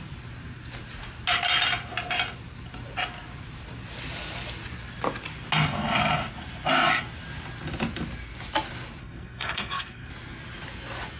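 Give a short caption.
Household objects being handled.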